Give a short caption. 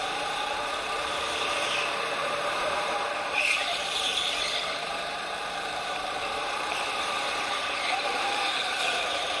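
Racing go-kart heard from on board while lapping, its motor pitch rising and falling as it speeds up down the straights and slows into the corners.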